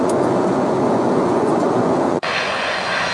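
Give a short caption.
Steady jet roar heard inside an airliner's cabin on approach with the flaps down.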